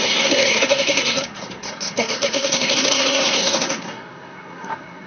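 Industrial sewing machine stitching a seam: a fast, even run of stitches for about four seconds, easing off briefly near the middle, then a single click about a second after it stops.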